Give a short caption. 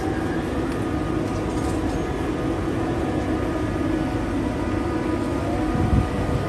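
Steady electric hum of trams standing at a platform, several steady tones over a low rumble.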